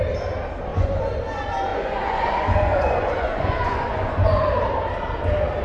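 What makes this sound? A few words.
basketball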